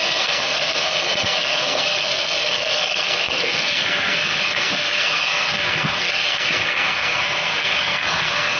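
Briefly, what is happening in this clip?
Bathroom sink tap running a thin, steady stream of water into the basin and drain, with a few light knocks now and then.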